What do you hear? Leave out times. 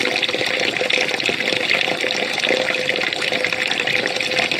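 Water pouring and trickling as a pot of boiled rice is drained.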